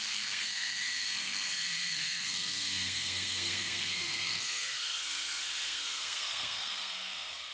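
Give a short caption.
Angle grinder cutting through a steel suspension control arm, running with a steady high-pitched grinding noise.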